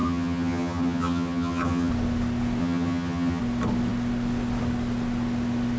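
Electro Arc Bolt Eater metal disintegrator eroding a bolt: a steady electrical buzz over a hiss of flushing water, with a few sharp crackles from the sparking electrode.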